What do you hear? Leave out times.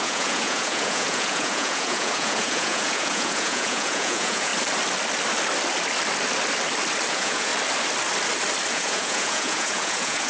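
Rain-swollen rambla, a normally dry gully now running with storm runoff, rushing and splashing over rocks in shallow white water. A steady, loud rush.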